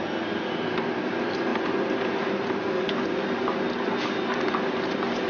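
Steady machine hum with a few faint clicks over it.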